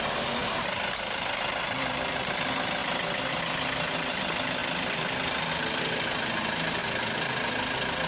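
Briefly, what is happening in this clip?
Small flatbed truck's engine running steadily as it creeps slowly over the slabs, laden with about two tons of pallets.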